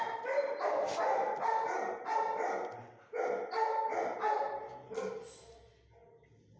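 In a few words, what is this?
dog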